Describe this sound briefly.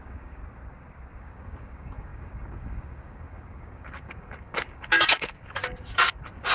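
Scraping and clattering on gravel as a bottle jack and a steel support are set under a car: scattered single clicks.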